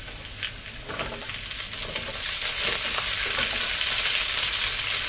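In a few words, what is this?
frying food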